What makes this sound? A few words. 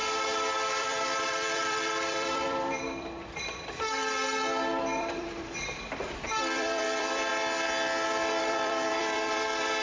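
train horn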